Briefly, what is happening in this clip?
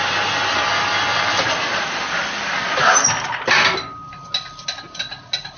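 Metal lathe taking a heavy roughing cut in 316 stainless steel hollow bar at 440 RPM, about 1 mm deep at a fast feed: a steady cutting noise with a whine.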